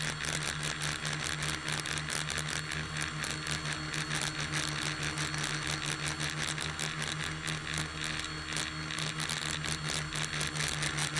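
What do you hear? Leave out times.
A motor running steadily close to the microphone: a constant hum with a rough, rapid rattling buzz over it, unchanged in pitch.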